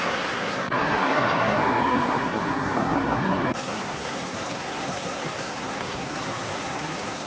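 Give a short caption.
Road traffic noise.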